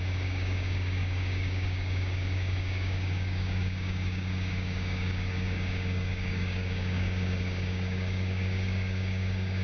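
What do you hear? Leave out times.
Engine of a small motorised aircraft, such as an ultralight or paramotor, running steadily in flight and heard on board.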